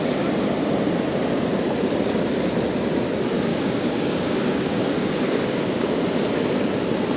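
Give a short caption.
Steady rushing of flowing water, an even noise that holds at one level without a break.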